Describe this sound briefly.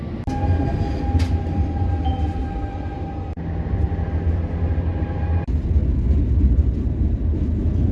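Tram running on its rails, heard from inside the car: a continuous low rumble of wheels and running gear.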